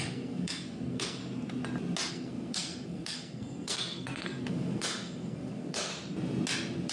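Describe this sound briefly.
Hammer blows on hot steel over a hot-cut hardy on the anvil, cutting off the excess end of a forged billet.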